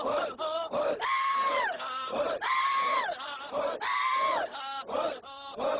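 A man shouting in Arabic: quick shouted words, then three long drawn-out cries in the middle, then quick words again.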